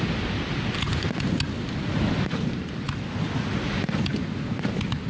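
Aerial fireworks display: shells bursting with sharp bangs at uneven intervals, over a steady low rumble.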